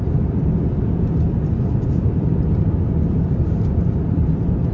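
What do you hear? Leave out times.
Steady low rumble of an Airbus A350-900's cabin in flight: engine and airflow noise from its Rolls-Royce Trent XWB engines, heard from an economy seat.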